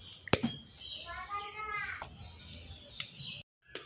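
A few sharp crackles from a wood fire burning in a clay chulha, heard faintly under a distant voice and bird chirps; the sound cuts out briefly near the end.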